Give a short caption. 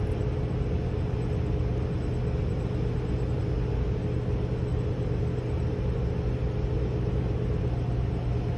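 Gillig Advantage low-floor city bus under way, heard from inside the passenger cabin: a steady low engine drone with road rumble.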